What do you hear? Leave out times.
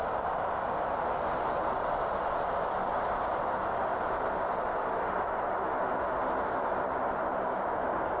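Lockheed C-130 Hercules turboprop engines running steadily: a constant, unchanging drone with a stack of steady propeller and engine tones.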